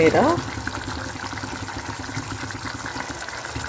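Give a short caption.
Chicken curry gravy simmering in a kadai: a steady bubbling hiss with a few small pops.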